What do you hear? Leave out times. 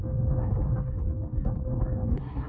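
Water sloshing and splashing against a sea kayak's hull as a swimmer in a drysuit works through a paddle float self-rescue, hooking a heel into the cockpit and hauling himself up onto the back deck.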